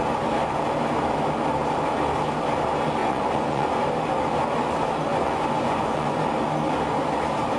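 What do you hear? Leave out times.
Steam-driven textile mill machinery running steadily: a loud, continuous, even mechanical noise with no change in pace.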